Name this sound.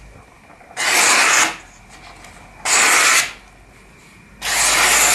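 knife cutting paper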